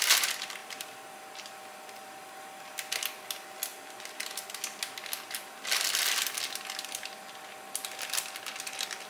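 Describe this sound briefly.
Water boiling hard in a pot, with several rushes of bubbling.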